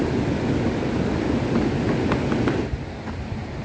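Rocky stream rushing under a footbridge, a steady noise with a few faint clicks in it; about three seconds in it drops away, leaving a quieter hiss.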